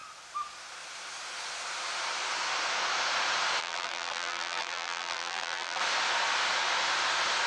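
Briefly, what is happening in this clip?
Steam locomotive standing with a steady loud hiss of escaping steam.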